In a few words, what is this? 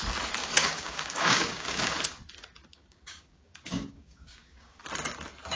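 plastic bag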